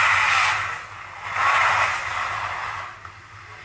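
Skis scraping on the slalom snow through the turns in two hissing swishes, the second shorter, then fading away, heard through a TV speaker.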